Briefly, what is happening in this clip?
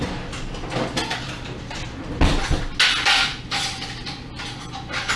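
Kitchen drawer or cupboard and utensils being handled while utensils are fetched.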